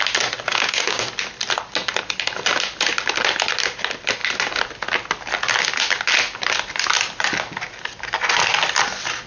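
Silver metallized anti-static bag crinkling and crackling steadily as it is opened by hand and a circuit board is pulled out, easing off near the end.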